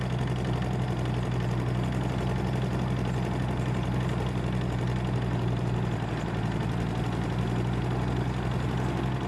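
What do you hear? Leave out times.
A motor grader's diesel engine running steadily as it blades and spreads a gravel road base.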